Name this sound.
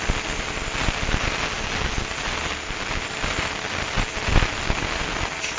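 crackle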